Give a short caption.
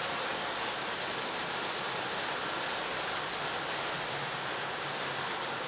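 Steady hiss of heavy rain on a moving car and its tyres on the wet road, heard from inside the car.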